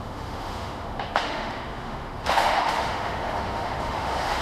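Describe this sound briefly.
Hockey game sounds.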